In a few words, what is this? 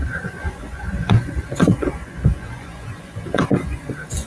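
computer mouse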